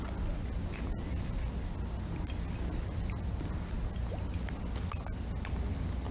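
Steady high chirring of an insect chorus, with a low rumble underneath and scattered small clicks and rustles from hands working a hook out of a fish's mouth.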